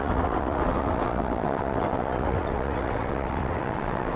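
Steady city traffic noise, with a low engine hum that fades out about three and a half seconds in.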